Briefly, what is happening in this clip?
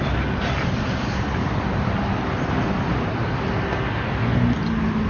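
Steady road traffic and car engine noise.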